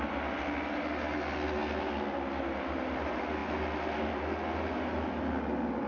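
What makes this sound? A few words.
racing motorcycles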